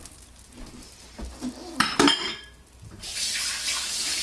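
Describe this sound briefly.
Pancake batter sizzling on a hot Presto electric griddle.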